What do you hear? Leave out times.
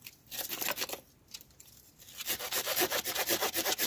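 Hand pruning saw cutting through dry branches.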